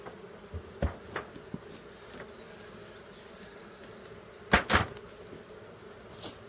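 Honeybees buzzing steadily around open hives, with a few light knocks of wooden hive parts being handled. The loudest, a double knock about four and a half seconds in, comes as a brick is set on the hive's outer cover.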